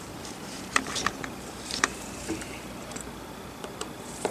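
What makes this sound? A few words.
screwdriver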